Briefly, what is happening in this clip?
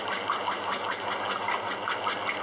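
Maytag Commercial top-load washer agitating a full tub of water and clothes.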